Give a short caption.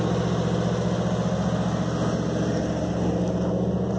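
Pickup truck's engine idling steadily.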